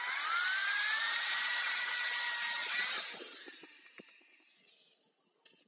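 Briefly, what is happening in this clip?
Electric drill boring into a wooden knife handle.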